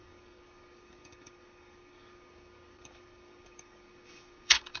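Scattered faint clicks of a computer mouse working a file dialog, with one louder, sharper click near the end, over a steady faint electrical hum.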